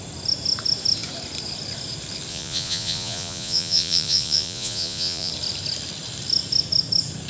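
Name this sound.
insects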